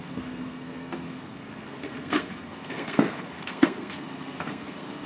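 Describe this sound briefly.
A vehicle engine idling steadily, with a handful of sharp knocks from work inside an enclosed car trailer.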